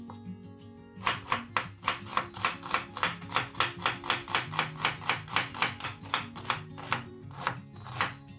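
Chef's knife chopping an onion on a bamboo cutting board: rapid, even strokes about three a second starting about a second in, then two slower strokes near the end.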